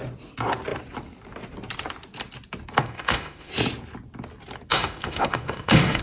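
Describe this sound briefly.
Plastic keys of an Asus computer keyboard clattering and clicking as a caique parrot bites and pulls at the keycaps and a hand presses keys. Irregular runs of taps and clicks, with several louder knocks.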